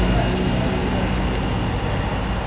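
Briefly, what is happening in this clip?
A motor vehicle engine running steadily with a low hum.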